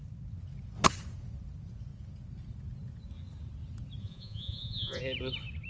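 Golf iron striking the ball once: a single sharp click about a second in, over a low steady wind rumble.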